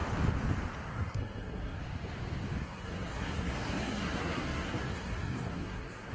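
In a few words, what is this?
ocean waves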